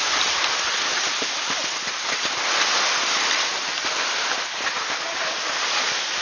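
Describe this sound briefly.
Skis hissing and scraping over spring snow, a steady rushing hiss that swells and fades, with some wind buffeting the microphone.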